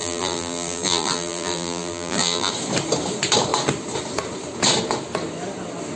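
Metal ladle scraping and clanking against an iron kadai as chilli chicken is stir-fried, with a dozen or so sharp strikes, often two or three in quick succession, over the steady sizzle of frying. The clatter stops shortly before the end.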